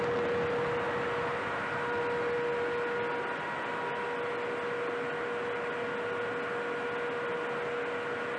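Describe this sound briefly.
Axial mine ventilation fan running at full speed and drawing wet, dusty air: a loud rush of air with a steady whine on top.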